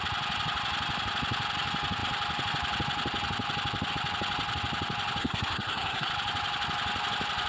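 Electric drill spinning the crankshaft of a head-off GX150/200-type single-cylinder engine at high speed, with a steady whine over a rapid low clatter from the piston and crank. It eases off near the end. The piston is pumping oil up past the rings into the open bore, which has been damaged by corrosion.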